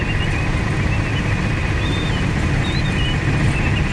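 Steady low road and engine rumble heard from inside the cab of a Dodge camper van on the move, with faint, high, wavering squeaks over it now and then.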